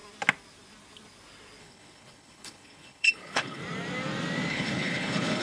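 ALLPOWERS S2000 power station's cooling fan spinning up as a load of about 900 W comes on, a steady whir that grows louder and rises slightly in pitch. It starts with a click and a short beep about three seconds in, after a single click about half a second in.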